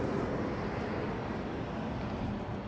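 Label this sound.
vehicle engine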